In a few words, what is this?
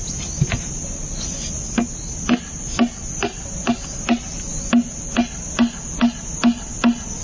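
machete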